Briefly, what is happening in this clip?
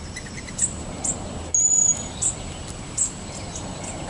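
Wild songbirds calling.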